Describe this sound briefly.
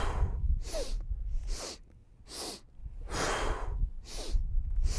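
Rhythmic breathwork: three quick, sharp sniffs in through the nose.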